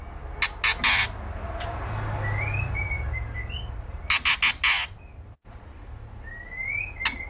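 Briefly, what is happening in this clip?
White-rumped shama calling: groups of sharp, loud clicking call notes, mixed with short rising whistles and quick chattering phrases.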